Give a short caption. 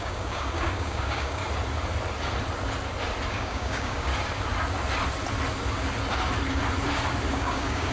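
Steam locomotive working as it approaches.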